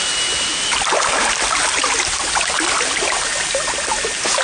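Hooked carp splashing and wallowing at the water surface as it is drawn in to the landing net, a run of irregular splashes starting about half a second in.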